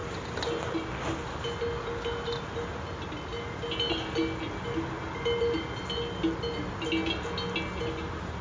Harenda, Zakopane, Polska - A herd of cows with bells - binaural
A herd of cows with bells and fodder dogs
behind the back, the noise of the road 47
binaural recordins, Olympus LS-100 plus binaural microphones Roland CS-10EM
Suavas Lewy
Zakopane, Poland, 4 September 2017